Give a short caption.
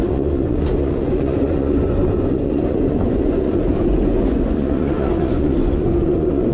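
Steady rumble of a passenger train's wheels rolling on the rails, heard from the rear open platform of the last car.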